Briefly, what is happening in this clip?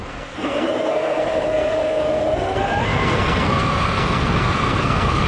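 Traxxas M41 RC boat's brushless electric motor whining over the rush of water along the hull.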